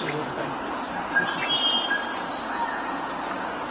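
A few faint, short bird chirps over a steady background hiss of outdoor ambience.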